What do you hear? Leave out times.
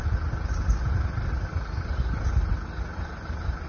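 Low, uneven outdoor rumble.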